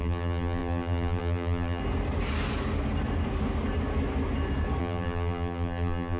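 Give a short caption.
EMD GP38-2 diesel locomotive idling, a steady low drone that grows louder as the locomotive gets closer.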